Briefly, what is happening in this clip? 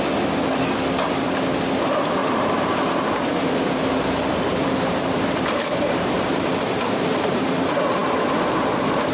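International Baler TR12-T100 two-ram cardboard baler running: a steady, loud machine noise with a low hum from its hydraulic power unit, and scattered sharp cracks and clicks as a compressed bale of cardboard is pushed out of the chamber.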